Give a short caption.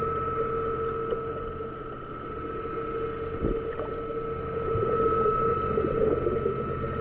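A boat engine running steadily: a constant drone with a steady higher tone above it.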